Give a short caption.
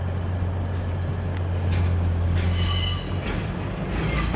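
Class 180 Adelante diesel multiple unit's underfloor diesel engines running with a steady low drone.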